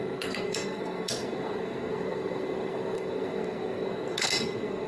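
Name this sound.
wrench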